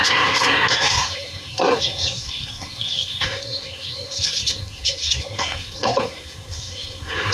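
Cow mooing faintly, one long steady call at the start and another beginning near the end, with a few short knife clicks in between as badhar fruit is cut and the seed parts are removed.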